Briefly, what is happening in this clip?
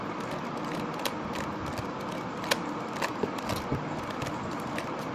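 Plastic 3x3 Rubik's cube being turned by hand, its layers clicking as they rotate and snap into place, at irregular intervals over a steady background hiss.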